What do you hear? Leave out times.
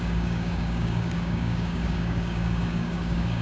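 Steady low mechanical hum with an even background noise, unchanging throughout.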